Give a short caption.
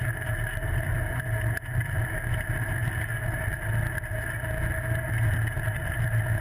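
Off-road buggy's engine running steadily at speed, with a heavy rumble from the ride and wind on the onboard microphone. The engine note holds nearly constant throughout.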